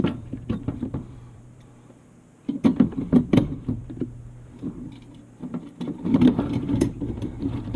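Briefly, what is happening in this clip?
Phillips screwdriver turning small screws into the sheet-metal bracket of a gas oven igniter: bursts of light metallic clicks and scraping.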